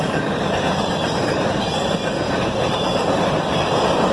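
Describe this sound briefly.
Freight train cars rolling past at close range: the steady, continuous noise of steel wheels running on the rails.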